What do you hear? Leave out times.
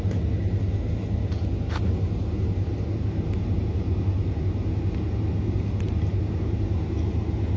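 Steady low rumble of a jet airliner heard from inside its passenger cabin while the plane is on the ground, with a couple of faint clicks.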